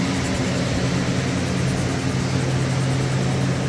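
Steady low machine hum at one constant pitch, over a faint hiss.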